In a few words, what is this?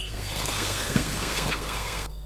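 chimes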